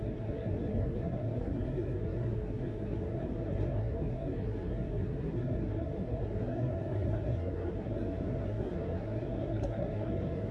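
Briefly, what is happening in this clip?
Airbus A220-100 cabin sound in the climb just after takeoff: the Pratt & Whitney PW1500G geared turbofan engines running at climb power, a steady rushing noise with a constant mid-pitched hum over it.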